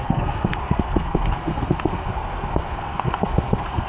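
Footsteps crunching through deep snow, a Siberian husky and its walker, in a quick, irregular run of soft crunches with one sharper crunch a little under three seconds in, over a steady hiss.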